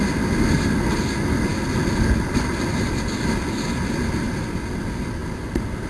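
Motorcycle riding noise from a bike-mounted camera: a steady low rumble of wind and road with the motorcycle under way, and one sharp click near the end.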